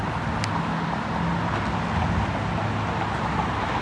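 Downtown street ambience: a steady low hum, like traffic or an idling engine, over general traffic noise, with a single sharp click about half a second in.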